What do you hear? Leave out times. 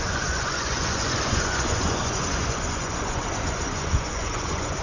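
Wind buffeting the microphone in a steady low rumble over the wash of shallow surf water.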